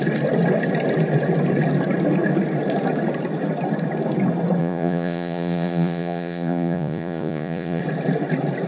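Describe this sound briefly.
Scuba diving sound recorded underwater.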